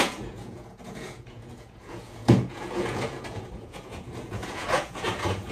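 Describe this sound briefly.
Latex modelling balloon being twisted and handled, rubbing and squeaking, with three short sharp thumps.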